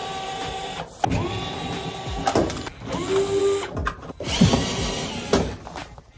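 DeWalt cordless drill-driver backing screws out of a sheet-metal furnace panel, running in several short runs that each spin up and down in pitch, with clicks and knocks between runs.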